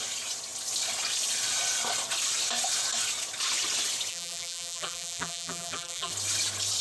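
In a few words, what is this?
kitchen sink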